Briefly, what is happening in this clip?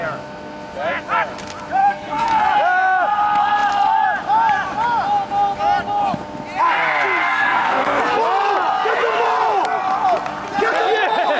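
Voices of players and spectators at an American football game calling and shouting across the field.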